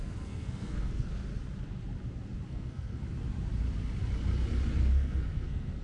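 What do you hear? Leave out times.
Street traffic: motor vehicles running and passing close by.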